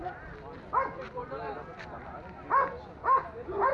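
A dog barking several short barks at irregular intervals, the loudest near the end, over a background of people's chatter.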